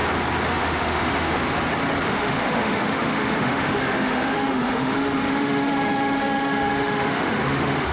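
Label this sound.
bulldozer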